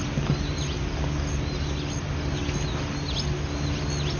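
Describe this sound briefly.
Insects trilling steadily in a high, unbroken buzz, with short repeated bird chirps over it and a low rumble underneath.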